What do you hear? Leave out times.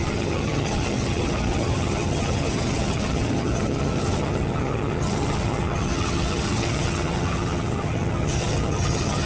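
Steady mechanical running noise of a spinning amusement swing ride, heard from a seat as it circles.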